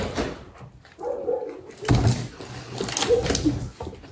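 A small dog whining twice in short pitched whimpers, begging for food, over chewing and the crackle of a paper fast-food bag. A thump about two seconds in is the loudest sound.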